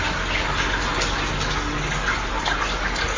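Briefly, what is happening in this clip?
Steady rain: a constant hiss with many small ticks of drops.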